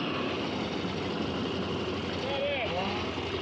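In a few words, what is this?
motorcycle engine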